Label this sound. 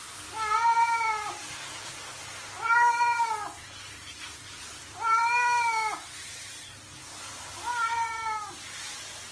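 cat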